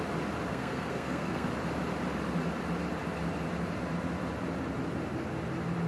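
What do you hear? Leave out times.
Loud, steady drone of running machinery in a tugboat's engine room, with a constant low hum and a faint steady whine above it.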